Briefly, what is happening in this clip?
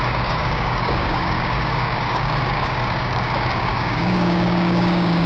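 Car engine and road noise heard from inside the cabin while driving at highway speed, a steady drone.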